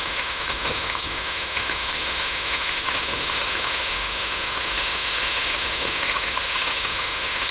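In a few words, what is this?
frying food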